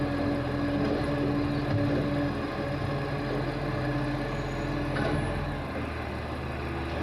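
Side-loader garbage truck's diesel engine running with a steady hydraulic hum as the lifting arm retracts, with a few knocks from the arm. Near the end the engine gets louder as the truck moves off.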